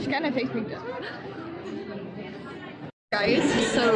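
Chatter of people's voices echoing in a large indoor hall. About three seconds in the sound cuts out briefly, then a voice speaks close to the microphone.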